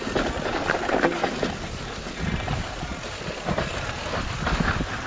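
Mountain bike rattling and bumping down a rough downhill trail at speed, with wind buffeting the on-board microphone: an uneven low rumble broken by short knocks.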